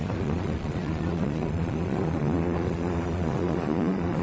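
Passenger train running at speed, heard from inside the carriage: a steady, loud low rumble of the wheels and carriage, with wind noise on the microphone.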